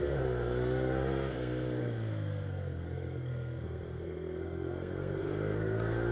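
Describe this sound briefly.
Yamaha R15's single-cylinder four-stroke engine through an aftermarket Akrapovic exhaust, heard while riding.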